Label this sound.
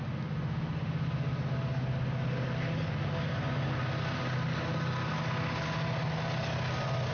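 diesel locomotive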